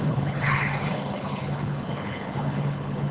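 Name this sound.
crow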